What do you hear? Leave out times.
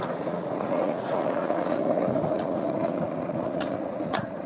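Skateboard wheels rolling steadily over rough pavement, with a few sharp clicks along the way.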